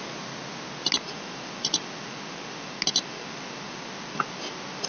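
Computer mouse button clicks: three sharp paired clicks about a second apart, then two fainter single clicks near the end.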